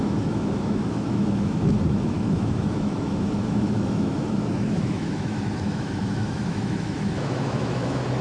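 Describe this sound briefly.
Car being driven, heard from inside the cabin.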